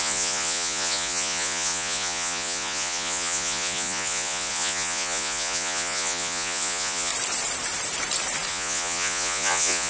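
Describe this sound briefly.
Heavy rain falling steadily on trees and foliage, an even dense hiss.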